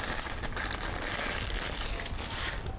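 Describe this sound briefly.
Small packaging bag being torn open and crumpled by hand.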